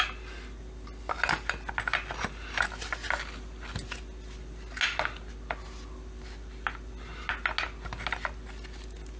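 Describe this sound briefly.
Scattered clicks, knocks and light rubbing from the metal and plastic parts of a FarmerTec MS200t chainsaw kit, its engine and plastic tank housing, being handled and fitted together by hand. A few sharper knocks stand out among the small clicks.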